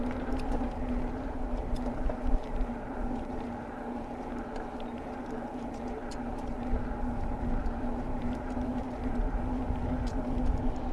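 Eahora Juliet e-bike riding along at a steady speed. Wind rushes over the microphone, and a steady, even-pitched electric motor hum runs throughout.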